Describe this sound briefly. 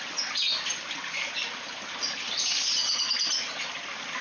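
Steady splash of a small waterfall pouring into a fish pond, aerating the water, with birds chirping in short high calls on and off over it.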